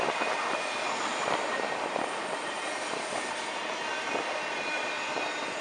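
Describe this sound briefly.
Intermodal freight cars rolling past: a steady rumble and rattle of wheels on rail, with thin high squealing tones from the wheels on the curve and occasional clacks.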